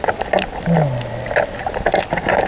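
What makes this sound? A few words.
snorkel breathing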